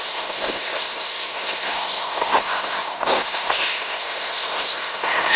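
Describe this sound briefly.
Corded electric car polisher running with its foam pad against the paint, a steady high hiss with a faint motor whine.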